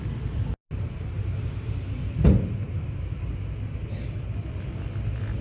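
Shopping cart rolling over a hard store floor, a steady low rumble, with one sharp thump near the middle.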